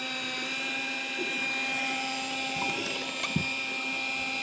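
Daiwa Tanacom 750 electric fishing reel's motor whining steadily as it winds in line with a fish on, with a soft knock about three and a half seconds in.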